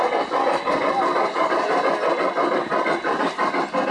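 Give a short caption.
Accucraft 1:20.3 scale Rio Grande steam locomotive model No. 476 running along the track with a steady, quick, even chuff.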